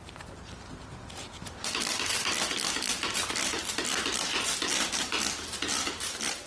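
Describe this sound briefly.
A plastic scraper working dried glue off a laminate tabletop in faint, scratchy strokes.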